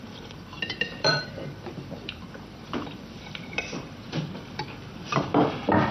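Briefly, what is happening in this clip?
Ladle and spoons clinking against china soup plates and a tureen as soup is served and eaten: scattered light clinks and knocks.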